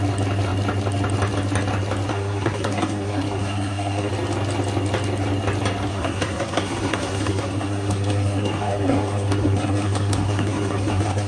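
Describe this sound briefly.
Electric meat grinder running with a steady motor hum as it forces a dry, crumbly mix out through its cutting plate.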